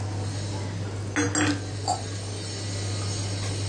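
A small steel cup clinks against a stainless steel pot: two sharp metallic knocks close together about one and a half seconds in, then a lighter one. A low steady hum runs underneath.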